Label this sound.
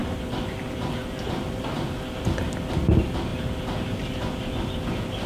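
spoon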